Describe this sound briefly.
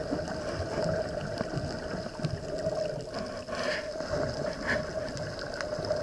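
Underwater sound picked up by a submerged camera: a steady hum over a wash of water noise.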